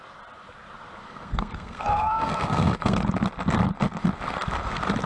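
Water rushing through an enclosed tube water slide, then a sudden loud splash about one and a half seconds in as the rider shoots out into the water, followed by choppy churning and gurgling of water right around the camera.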